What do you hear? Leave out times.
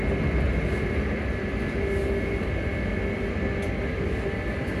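Inside a ScotRail Class 334 electric multiple unit on the move: a steady rumble of wheels on rail under a steady whine from the traction motors, holding an even pitch.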